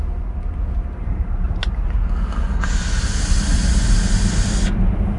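A vape mod's coil sizzling for about two seconds during a long draw, preceded by a click about one and a half seconds in, over the steady low rumble of the truck cab.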